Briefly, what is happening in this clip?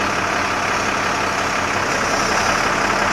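Diesel engine of a Volvo FL 220 fire brigade aerial ladder truck running steadily at idle while its ladder and basket are raised.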